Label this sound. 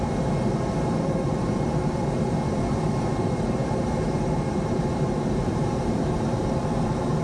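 jet engine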